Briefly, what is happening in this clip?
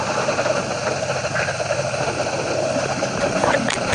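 Underwater recording of a scuba diver's regulator breathing.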